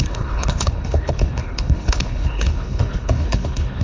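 Typing on a computer keyboard: an irregular run of quick key clicks as a password is entered, over a low steady background hum.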